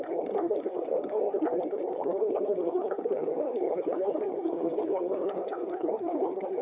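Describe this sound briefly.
Aquarium water bubbling steadily, a dense, even stream of small bubbles.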